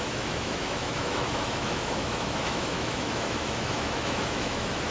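Steady, even hiss with no distinct sounds over it.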